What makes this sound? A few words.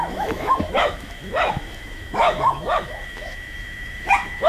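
dog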